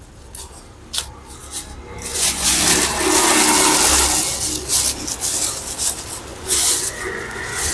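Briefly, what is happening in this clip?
Raw cassava leaves being torn and crushed by hand, giving sharp crisp snaps.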